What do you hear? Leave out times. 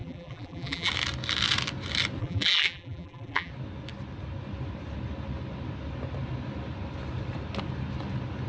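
Hard plastic toy fruit handled on a wooden table: sharp clicks and taps of the plastic pieces, with scratchy tearing bursts as the Velcro-joined halves of a toy pineapple and a bunch of grapes are pulled apart.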